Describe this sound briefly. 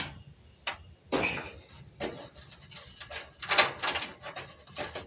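Loose coins being raked and picked out of the bottom of an old clothes dryer by hand: irregular clinks of coins and scrapes on the dryer's sheet-metal base.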